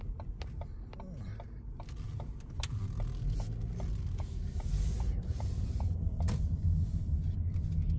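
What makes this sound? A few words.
turn signal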